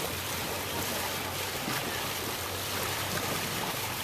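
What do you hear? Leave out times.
Water rushing and splashing around a sailing yacht under way, with wind buffeting the microphone and a low steady hum underneath.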